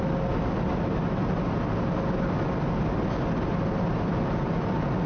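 Steady, loud rumble of a container ship's machinery, with faint steady tones riding over it.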